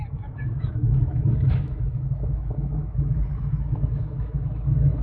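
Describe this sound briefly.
Steady low engine and road rumble heard inside a moving car's cabin.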